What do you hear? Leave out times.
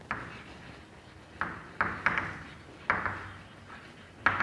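Chalk tapping and scratching on a chalkboard as words are written by hand.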